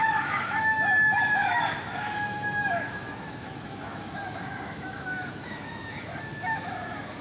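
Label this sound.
rooster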